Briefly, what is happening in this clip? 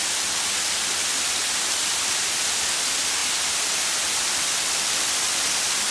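Waterfall pouring over stepped rock ledges.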